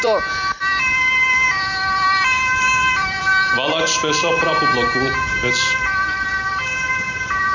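An emergency vehicle's two-tone siren, stepping back and forth between a higher and a lower pitch about every three-quarters of a second. A voice speaks briefly about four seconds in.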